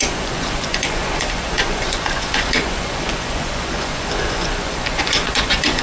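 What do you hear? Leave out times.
Small metal parts of a Singer 337 sewing machine clicking and tapping against the machine head as a bracket and lever are fitted in by hand: light, irregular clicks in small clusters.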